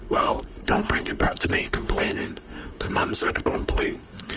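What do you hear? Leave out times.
A man whispering, reading a story aloud in a British accent, with short sharp clicks between words.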